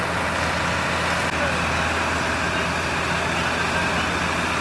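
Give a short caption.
A motor vehicle's engine running steadily, with a low hum over broad noise and faint voices.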